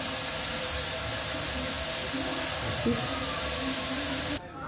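Steady, even hiss with a faint hum under it, cutting off suddenly about four and a half seconds in.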